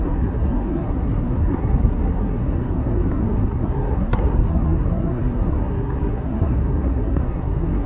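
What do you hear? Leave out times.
Tennis ball struck by rackets during a rally.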